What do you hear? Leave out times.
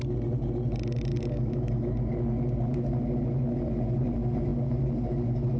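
1997 Mustang GT's 4.6 L SOHC V8 (2000 PI engine) with Comp XE262AH cams idling steadily through an off-road X-pipe with no catalytic converters and Flowmaster mufflers, heard at the exhaust from under the car.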